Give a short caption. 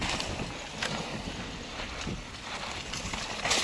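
Mountain bike rolling fast down a rough dirt trail: tyres on loose dirt, with frequent knocks and rattles of the bike over bumps and a constant low rumble of wind on the microphone.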